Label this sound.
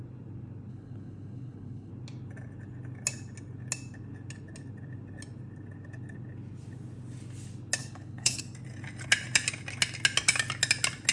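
stirring rod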